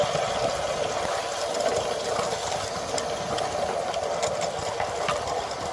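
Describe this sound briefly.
Roundhouse George live-steam garden railway locomotive.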